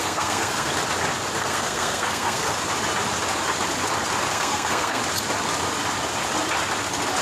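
Steady rain falling, an even hiss with scattered light clicks.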